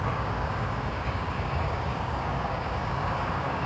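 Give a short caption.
Steady outdoor background noise, mostly a low rumble, with no distinct events.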